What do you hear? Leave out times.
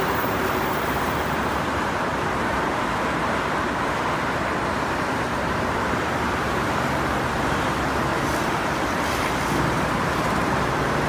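Steady road traffic noise from a busy multi-lane highway, a continuous hum of cars and trucks passing.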